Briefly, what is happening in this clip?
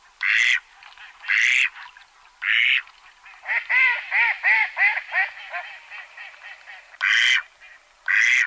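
Ducks quacking. It opens with a quick run of short quacks.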